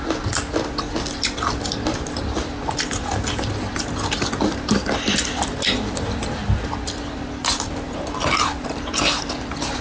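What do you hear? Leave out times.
Scattered close-miked crackles and wet clicks as fingers peel the soft brown skin off a pickled single-clove garlic bulb, over a faint steady hum.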